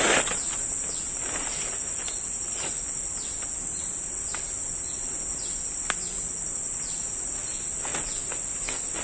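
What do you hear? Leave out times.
Steady high-pitched drone of an insect chorus.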